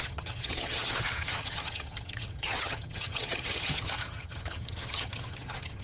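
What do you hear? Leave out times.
Foil wrappers of Topps Bowman baseball card packs being crinkled and torn open by hand: irregular crinkling and tearing that comes and goes, over a faint steady low hum.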